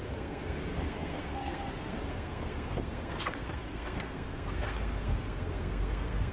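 Steady rush of muddy floodwater, with a few sharp clicks near the middle. From about two-thirds of the way in, a deeper steady rumble of a car driving comes up beneath it.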